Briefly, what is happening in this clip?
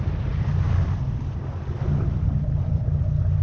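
Fishing boat's engine running steadily under wind and water rushing along the hull.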